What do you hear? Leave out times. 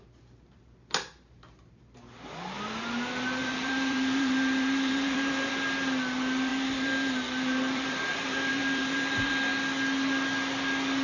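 Quantum X upright water-filtration vacuum cleaner: a few clicks.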